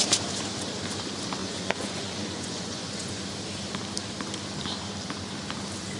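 Tennis court ambience between points: a steady low hum under faint background noise, with scattered light clicks and taps, the clearest about one and a half seconds in.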